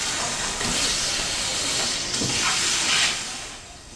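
A loud, steady hiss like escaping steam that fades away after about three seconds.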